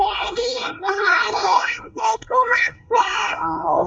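A child singing a few short phrases in a high voice, holding some notes steady.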